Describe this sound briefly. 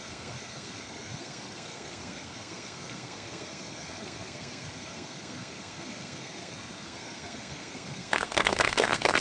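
Small waterfall rushing over rocks as a steady hiss of water.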